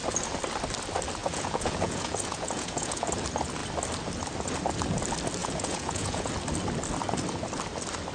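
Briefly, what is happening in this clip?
Hoofbeats of a ridden horse moving along a wet dirt trail, a continuous run of irregular clip-clop strikes, over the steady hiss of falling rain.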